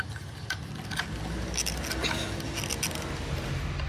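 A hand screwdriver driving a steel screw into hardwood: a few sharp metallic clicks, the loudest two within the first second or so, over a steady low hum.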